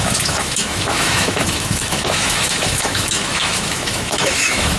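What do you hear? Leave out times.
A toddler's short breathy vocal noises.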